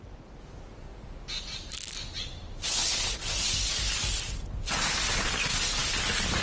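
Running footsteps and rustling through dry leaf litter and brush, crunching and crackling. It is quiet at first, comes in short rushes from about one and a half seconds in, and goes on continuously from about five seconds in.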